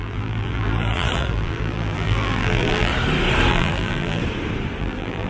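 Road traffic: motor vehicles passing close by, with a steady low rumble and one vehicle swelling louder about two and a half to three and a half seconds in.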